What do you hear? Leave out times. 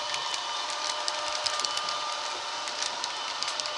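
Model Railjet train's sound decoder playing electric-train running sounds through its small speaker: a steady whine in two held tones, with scattered sharp clicks from the running gear on the track.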